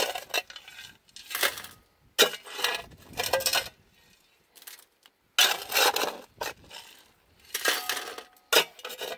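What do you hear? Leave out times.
A new Ames round-point steel shovel digging into rocky, gravelly soil: irregular scrapes and clinks as the blade is driven in and scoops stones, in several separate strokes with short pauses between.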